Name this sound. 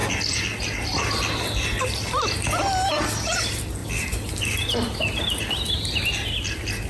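puppy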